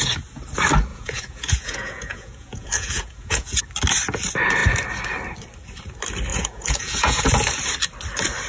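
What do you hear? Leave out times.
White card-stock envelope being folded along its score lines and pressed flat by hand: scattered paper rustles, scrapes and a few sharp taps.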